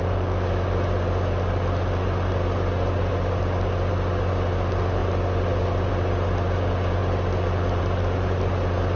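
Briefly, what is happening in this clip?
Steady low drone of a commuter train standing at the platform.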